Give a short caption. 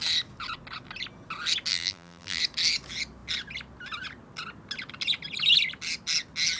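Budgerigars calling in rapid strings of short, chattering calls as two of them scuffle over a hen.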